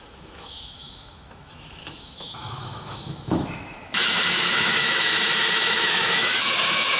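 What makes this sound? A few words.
cordless drill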